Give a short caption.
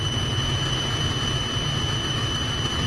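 Turbine helicopter running on the ground with a steady high-pitched whine.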